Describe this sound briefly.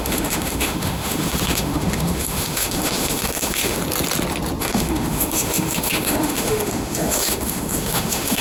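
Guinea pigs chewing and tearing lettuce leaves: many quick, crisp crunches and leaf rustles.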